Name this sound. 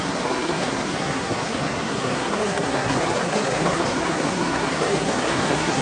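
river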